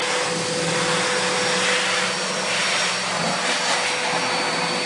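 Pet grooming blow dryer running steadily, blowing air through its hose and nozzle onto a kitten's fur: an even rush of air with a steady motor whine.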